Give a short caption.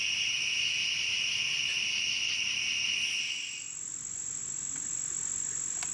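Night chorus of crickets.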